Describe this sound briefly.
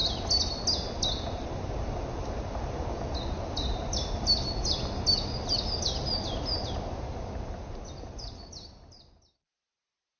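Natural outdoor ambience.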